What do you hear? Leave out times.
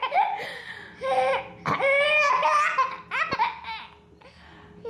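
A baby laughing in about seven high-pitched bouts, separated by short pauses.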